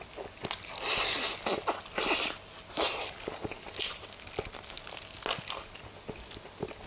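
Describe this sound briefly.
Close-miked eating of a fried chicken drumstick: biting and chewing the meat off the bone.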